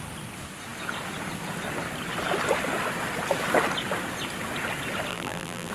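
Small waves lapping onto a sandy shore, a steady wash that swells about halfway through with many small crackles as the water runs up and drains back over the sand, then eases.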